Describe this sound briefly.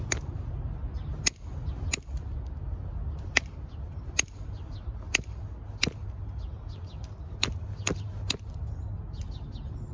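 Flint knapping: a copper-tipped billet striking the edge of a stone knife blade, each blow a sharp click as a flake comes off.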